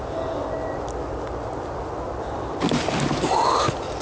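Steady outdoor background hiss. About two and a half seconds in there is a loud, second-long burst of rustling from the angler's winter suit, with a sharp knock at its start, as he swings the ice-fishing rod out to the side, striking at a bite.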